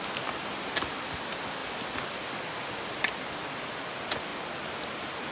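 Steady rush of the Rakitnica mountain river flowing over rocks below, with a few sharp clicks.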